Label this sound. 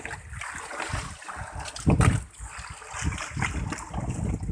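wind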